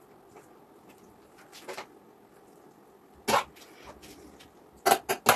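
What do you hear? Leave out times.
Metal serving spoon clicking and tapping against a metal baking tray while scooping and spreading minced-meat filling into eggplant halves: scattered sharp clicks.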